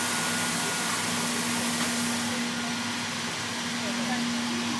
Nida, Lithuania - Supermarket Cleaning
Recordist: Raimonda Diskaitė
Description: Inside the Maxima supermarket. Cleaning machine, people talking and picking up objects off the shelf. Recorded with ZOOM H2N Handy Recorder.